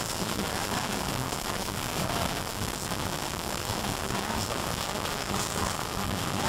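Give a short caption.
A dense, constant wall of distorted noise from many soundtracks layered on top of each other, so loud it is clipped, with no single voice or tune standing out.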